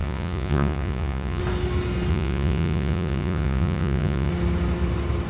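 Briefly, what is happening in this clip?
Diesel engines of a long-reach excavator and dump trucks running as a steady low rumble, with a held droning tone over it while the excavator swings and digs.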